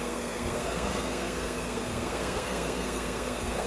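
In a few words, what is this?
ski erg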